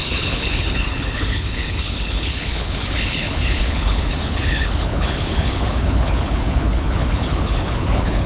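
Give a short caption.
Loaded autorack freight cars rolling slowly past with a steady low rumble of wheels on rail.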